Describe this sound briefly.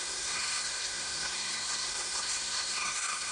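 Vertical mill's long-series end mill taking a very light skim cut along the locomotive frame's horn slot.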